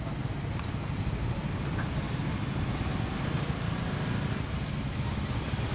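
Motorcycle engines running at low speed in slow, jammed street traffic, with a couple of sharp knocks right at the start.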